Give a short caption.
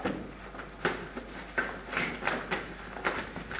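A cardboard box being opened and rummaged through by hand: scattered rustles and light knocks.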